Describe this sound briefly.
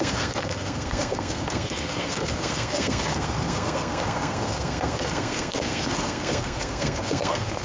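A Torx T20 screwdriver being turned to back a long screw out of a plastic engine air filter housing lid, giving faint, irregular small clicks and scrapes.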